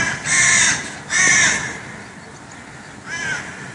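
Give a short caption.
A flock of crows cawing, short harsh calls coming one or two at a time in loose runs.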